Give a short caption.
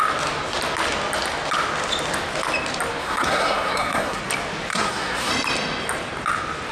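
Table tennis ball hit back and forth in a long rally.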